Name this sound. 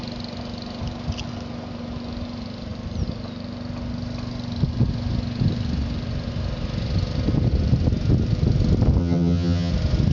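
boat engine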